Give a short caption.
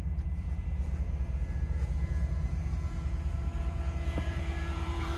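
Lifted Toyota 4Runner's engine running steadily, a low rumble.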